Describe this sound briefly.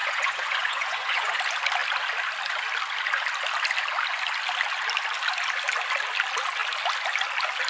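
Steady bubbling, trickling water, a continuous fizz thick with tiny pops.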